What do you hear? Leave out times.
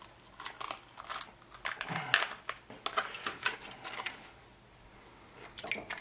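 A knife blade prying and scraping at a rusted, crud-encrusted metal tin, with irregular clicks, scrapes and crunches as the crust breaks away and the tin is forced open.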